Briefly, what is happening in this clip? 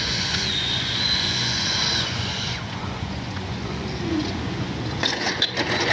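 Freewing Mirage 2000 RC jet's 80 mm, 12-blade electric ducted fan whining, its pitch stepping up and down with the throttle.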